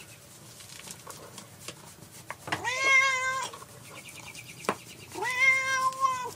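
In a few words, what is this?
cat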